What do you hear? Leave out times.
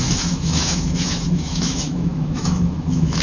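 Handfuls of baking soda mixed with sprinkles squeezed and crumbled between the fingers: a fast run of soft crunches, with powder sifting back onto the pile.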